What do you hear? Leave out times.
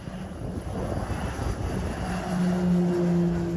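Twin-engine turboprop at takeoff power on its takeoff roll.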